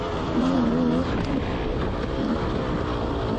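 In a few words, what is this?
motorcycle engine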